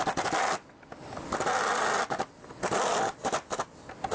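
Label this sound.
power tool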